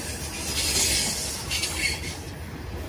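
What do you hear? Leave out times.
Freight train rolling past with a steady low rumble of wheels on rails, broken several times by short bursts of high wheel screech.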